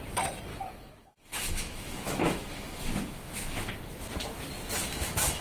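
A couple of short scrapes of a garden hoe in soil, then, after an abrupt cut, scattered light knocks and clicks of items being handled at a kitchen cupboard, with one firmer knock about two seconds in.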